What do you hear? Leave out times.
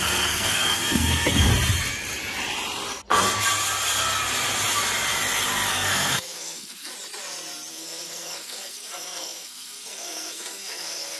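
Handheld electric circular saw ripping the waste edge off a wooden board, running steadily through the cut.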